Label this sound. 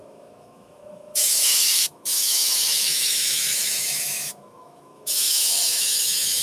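airbrush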